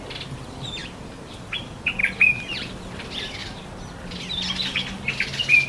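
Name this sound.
birds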